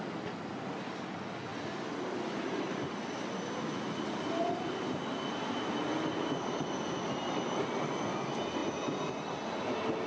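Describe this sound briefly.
Siemens Combino low-floor electric tram approaching and passing close by on street track, over steady road traffic.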